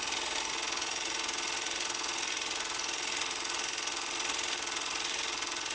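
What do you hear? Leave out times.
Movie film projector running.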